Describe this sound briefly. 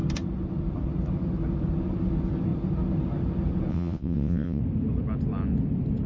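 Inside a jet airliner's cabin.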